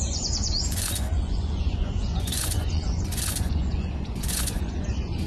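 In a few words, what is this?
seeds dropping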